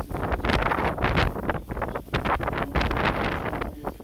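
Wind blowing across an open microphone: a loud rumbling noise that surges and drops irregularly in gusts.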